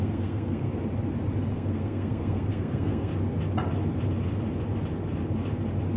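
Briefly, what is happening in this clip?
Tugboat's diesel engines running steadily while it tows on a taut line, a deep, unchanging drone.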